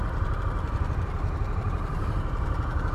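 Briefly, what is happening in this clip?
Harley-Davidson Sportster S's Revolution Max 1250 V-twin being started at the push of the starter button.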